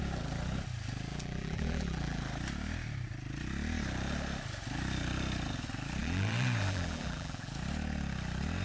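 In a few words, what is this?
motorcycle engine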